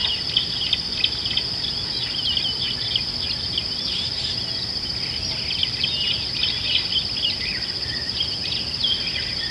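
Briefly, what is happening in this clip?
A steady high-pitched insect drone with many short bird chirps and calls scattered over it.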